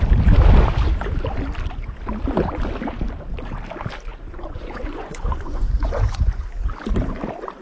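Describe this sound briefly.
Paddling a packraft on a lake.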